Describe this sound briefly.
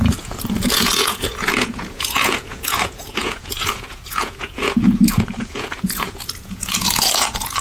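Close-miked crunching bites and chewing of crisp fried plantain chips, a dense run of short crackles.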